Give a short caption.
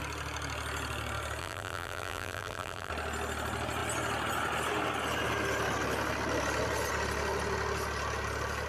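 Al-Ghazi farm tractor's diesel engine running steadily under load while dragging a cultivator and wooden plank leveller (suhaga) over plowed soil.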